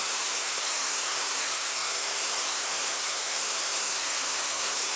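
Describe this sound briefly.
A stream running below, a steady even rush of water that does not change.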